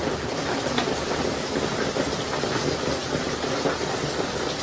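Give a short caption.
Steady rain falling, a continuous patter of drops.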